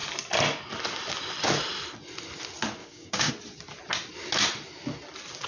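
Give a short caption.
Irregular rustles and clicks of handling noise as a handheld phone and a paper catalogue are moved about.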